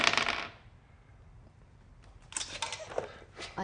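A short clatter of dice, about half a second long, just after the start: a player rolling two d20s for a persuasion check with advantage.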